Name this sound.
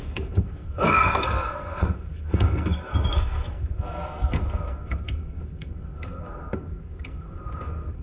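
plumbing parts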